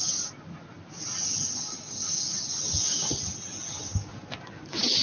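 A series of faint, hissing swishes: a palm wiping across the interactive whiteboard's surface to erase a drawing.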